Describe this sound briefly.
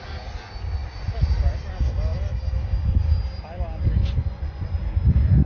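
Electric ducted-fan whine from several Freewing F-22 RC jets flying in formation.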